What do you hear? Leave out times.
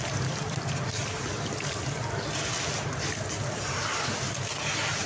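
Sand and cement lumps crumbled by hand, the grains pouring through the fingers into a basin of foamy water: a continuous splashing patter with scattered small clicks, over a low wind rumble on the microphone.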